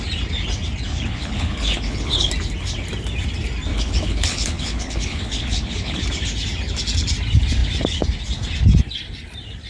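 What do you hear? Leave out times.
Small birds chirping in the background over a steady low rumble.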